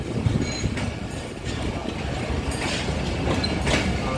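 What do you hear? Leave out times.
Passenger coaches of a departing express train rolling along the track, with a steady low rumble and irregular wheel clicks over the rail joints.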